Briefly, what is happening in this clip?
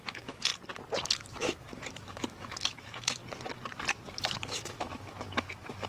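A person chewing and biting food close to a clip-on microphone: a dense, irregular run of quick mouth clicks.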